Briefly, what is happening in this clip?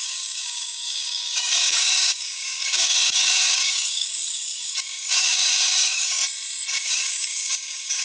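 Bandsaw running and cutting plywood along a curved line, the cutting noise swelling in repeated louder stretches as the blade is fed through the wood.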